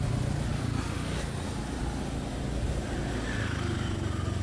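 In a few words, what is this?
rumble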